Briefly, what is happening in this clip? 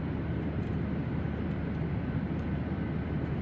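Steady cabin noise of an airliner at cruise: an even, low rush of airflow and jet engines, with a faint steady whine above it.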